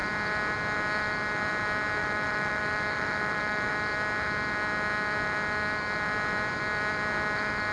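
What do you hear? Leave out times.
Bixler RC plane's electric brushless motor and pusher propeller running at a constant throttle, a steady buzzing whine picked up by the onboard camera, with rushing air noise underneath.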